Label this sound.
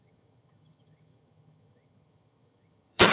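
rifle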